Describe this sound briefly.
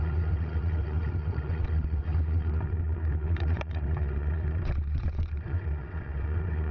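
Steady low rumble of wind and road vibration on a handlebar-mounted camera's microphone while riding a bicycle in traffic.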